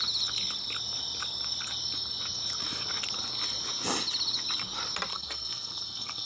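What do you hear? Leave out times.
Steady night chorus of crickets and other insects.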